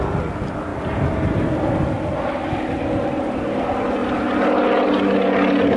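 Antonov An-2 biplane's nine-cylinder radial engine and propeller droning in flight, growing louder as it passes overhead about four and a half seconds in.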